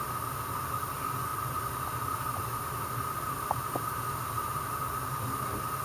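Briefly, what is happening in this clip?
Water boiling in a pot: a steady hiss with a few faint ticks.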